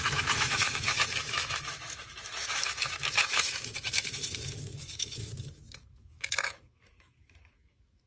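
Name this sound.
pet food kibble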